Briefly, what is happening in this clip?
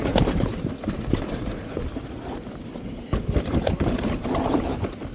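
Mountain bike riding down a rocky dirt trail: tyres crunching over dirt, stones and dry leaves, with irregular clicks and rattles as the bike goes over bumps.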